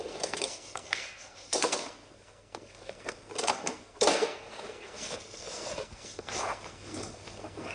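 Irregular scuffs, rustles and knocks of a mechanic getting down and sliding under a car on a concrete workshop floor, with the loudest knock about four seconds in. A low steady hum sets in near the end.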